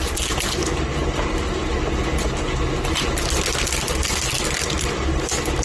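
Scattered light clicks and taps of small plastic Disney Doorables figurines being handled and set down on a tabletop, a few near the start and a cluster near the end, over a low steady hum.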